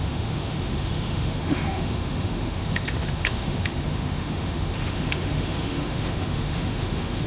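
A few light metallic clicks as a Super73 e-bike's rear hub-motor wheel is worked into the frame, a cluster about two and a half seconds in and another a couple of seconds later, over a steady low hum.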